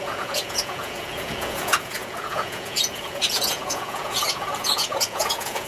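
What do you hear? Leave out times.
Metalwork on a steel-framed cage with corrugated sheet panels: scattered knocks and rattles.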